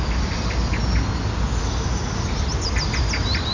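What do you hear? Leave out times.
Garden ambience: small birds chirping and trilling on and off.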